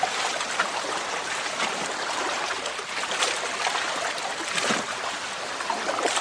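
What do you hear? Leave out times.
Soft lake water lapping and trickling, with many small irregular drips and splashes.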